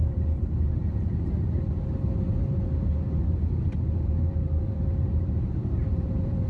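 Steady low roar inside the cabin of an Airbus A321-231 climbing out after takeoff: its IAE V2500 turbofan engines and the rush of air along the fuselage, heard from a seat by the wing. A faint steady hum rides on top of the roar.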